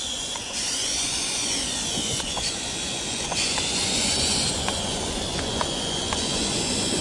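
Small toy quadcopter's motors and propellers whining in flight, the high whine rising and falling in pitch as the motors speed up and slow down.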